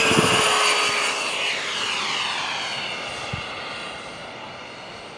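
Electric ducted fan of a Falcon 120 RC jet whining as the jet takes off and climbs away. The whine drops in pitch as the jet passes and then fades steadily.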